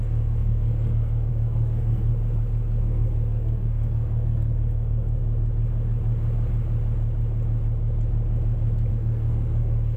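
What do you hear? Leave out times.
Fishing boat's engine running steadily, a deep unbroken drone.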